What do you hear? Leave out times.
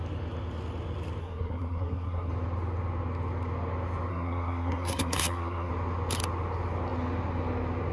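Class 91 electric locomotive with its InterCity 225 train drawing into the station, a steady hum with a held tone growing gradually louder as it approaches.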